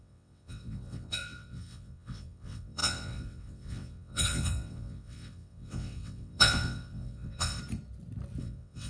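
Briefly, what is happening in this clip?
A metal fork and spoon tossing sliced pepper and onion salad in a ceramic bowl: irregular clinks of metal on the bowl, each with a short ring, and soft rustling of the vegetables in between.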